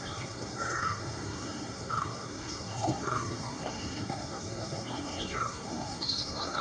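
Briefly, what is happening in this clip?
Birds calling: scattered short, high chirps and whistles.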